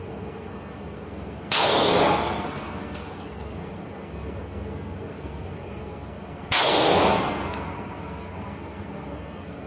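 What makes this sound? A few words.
pistol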